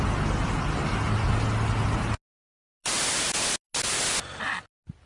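Steady low rumble with hiss that cuts off dead. After a moment of silence come two short bursts of loud TV-static hiss, a glitch transition effect, and then a faint background.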